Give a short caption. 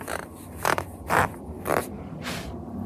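Homemade pen scratching on paper while drawing.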